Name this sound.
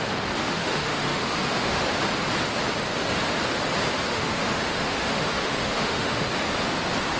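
waterfall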